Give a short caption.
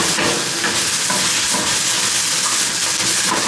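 Sliced onions sizzling in a frying pan in a little oil, stirred and turned with a wooden spatula that scrapes and knocks against the pan; the onions are starting to brown and caramelise.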